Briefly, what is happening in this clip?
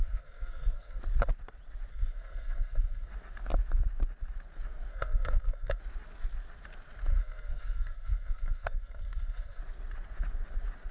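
Wind buffeting a helmet-mounted camera's microphone while a mountain bike rolls along a dirt trail, with a steady tyre rumble.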